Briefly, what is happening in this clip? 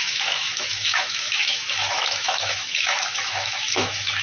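Fish pieces deep-frying in hot oil in a pan, sizzling and crackling steadily, with a few scrapes of a metal spatula through the oil.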